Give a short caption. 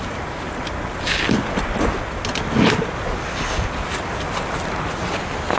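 Scattered handling noises close to the microphone: a few sharp clicks and knocks with bits of rustling and scraping.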